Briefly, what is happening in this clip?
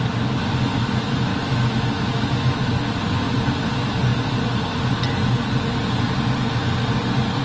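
Kitchen range hood fan running steadily: a low hum under an even rush of air, with no change in level.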